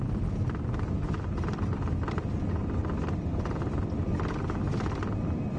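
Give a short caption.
Airbus A320-214's CFM56 engines running steadily, heard inside the passenger cabin while the airliner is on the ground before takeoff: a deep, even rumble with a faint steady whine.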